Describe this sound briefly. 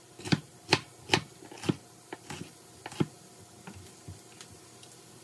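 Chef's knife chopping a yellow bell pepper on a plastic cutting board.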